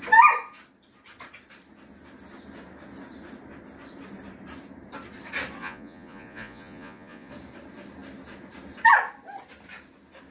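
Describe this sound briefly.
A Rottweiler panting steadily during play, broken by about five short, louder sounds.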